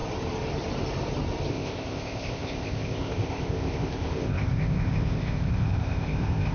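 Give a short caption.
Sesame threshing harvester running steadily, with engine and threshing machinery noise.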